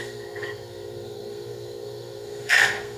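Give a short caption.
Kitchenware being handled: utensils and dishes knocking against each other in scattered short knocks.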